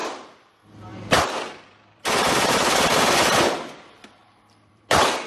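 Handgun firing: a shot near the start and another about a second in, then a fully automatic burst lasting about a second and a half, and a single shot near the end.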